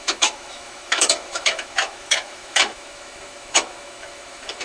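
Sharp metal clicks and taps, irregularly spaced and a dozen or so in all, as a wrench is worked on the nut of the canopy arm's mounting bolt under a stainless-steel cart to tighten it.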